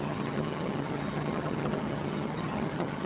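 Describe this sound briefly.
JR East E127 series electric train running, heard from inside the front car.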